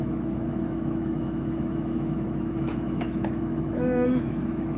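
Steady low hum of a ceiling fan running, with a few faint clicks and a brief low hum about four seconds in.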